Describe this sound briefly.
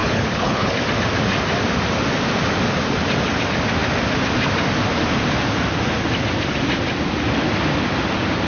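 Turbulent outflow water from a hydroelectric power plant churning in swirling vortexes, a steady deep rush with no break.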